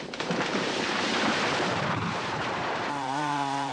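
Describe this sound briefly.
Heavy diesel machinery running.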